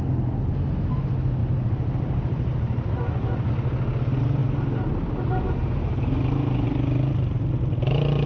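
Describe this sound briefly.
City street traffic: cars, taxis and a truck drive past with a steady low engine rumble.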